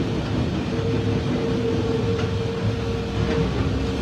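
Steady low rumble inside a moving train carriage, with a thin, steady whine from about a second in until just before the end.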